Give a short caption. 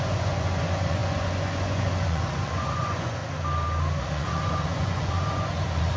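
Shantui crawler bulldozer's diesel engine running steadily under load.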